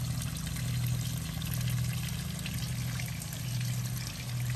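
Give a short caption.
Water trickling and spraying from holes drilled in a PVC irrigation pipe onto garden plants and soil, with a steady low hum underneath that swells and fades.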